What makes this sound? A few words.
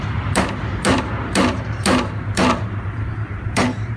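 hammer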